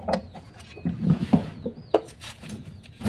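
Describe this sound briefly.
Scattered clicks and knocks of a plastic spatula and blender jar being handled, with animal calls in the background.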